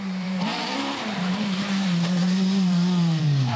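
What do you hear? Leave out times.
Classic Ford Escort rally car's engine at high revs, growing louder as it approaches and passes close.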